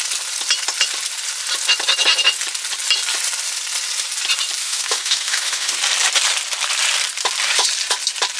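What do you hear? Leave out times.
Food frying in hot oil in a metal wok.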